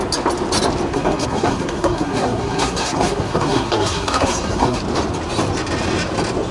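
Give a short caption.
Replica Mark IV First World War tank crawling down a steel loading ramp: its engine runs steadily under a constant irregular clatter of track plates clanking.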